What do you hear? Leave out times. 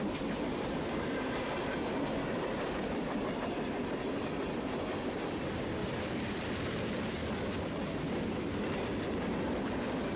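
Freight train cars, covered hoppers and tank cars, rolling past close by: a loud, steady rumble and clatter of steel wheels on the rails.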